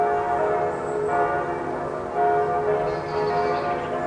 Vallendar, Deutschland - church bells in distance
TASCAM DR-100mkII with integrated Mics